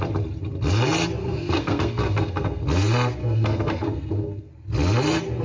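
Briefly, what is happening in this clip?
Stage 2-remapped BMW M140i's 3.0-litre turbocharged straight-six being blipped repeatedly through its exhaust: quick rises and falls in revs, with crackles and pops on each overrun.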